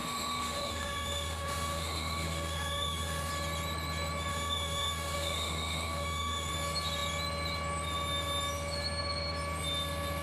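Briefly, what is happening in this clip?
Auger piling rig running on site together with a mini excavator: a low diesel engine note under a steady, high-pitched whine, with irregular short high chirps over the top.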